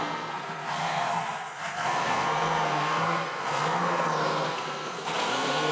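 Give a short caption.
March 86G prototype's Buick V6 racing engine blipped repeatedly on the throttle, its pitch rising and falling again and again.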